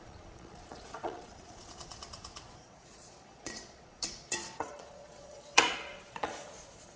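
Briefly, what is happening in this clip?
Wooden spatula clacking and scraping against the side of a large metal cooking pot as noodles and vegetables are tossed and mixed.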